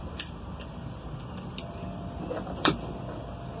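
A few faint, sharp clicks, the loudest about three-quarters through, from the bench-test wiring being connected to power up a VW MK3 VR6 instrument cluster. A faint steady tone comes in about halfway.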